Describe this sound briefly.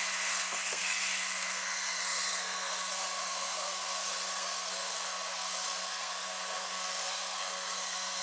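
Vario SA-341/342 Gazelle large electric scale model helicopter flying: steady whine of its electric drive and rotors over a rushing hiss.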